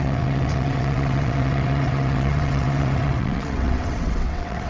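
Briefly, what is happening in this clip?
PistenBully snowcat's 2.4-litre Mercedes diesel engine running while the machine pushes snow with its front blade.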